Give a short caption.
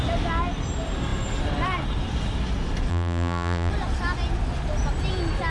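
Heavy road traffic of trucks and motorcycles, a steady low rumble, with children's voices calling out now and then over it.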